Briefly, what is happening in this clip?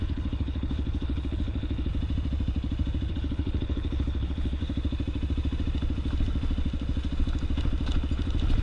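Single-cylinder trail motorcycle engine running at low speed, the revs rising and falling a few times as the bike picks its way along a rough dirt track, with the chassis clattering over the ground.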